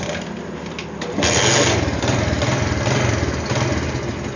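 Honda CD70-type 70cc single-cylinder four-stroke motorcycle engine starting about one and a half seconds in, catching with a loud burst and then idling steadily. It is run with the new oil-cooler side plate's ports still open, to check that oil flows out of them.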